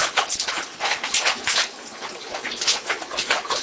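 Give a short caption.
Water splashing and sloshing in a sink of soapy dishwater as a cat paws at it.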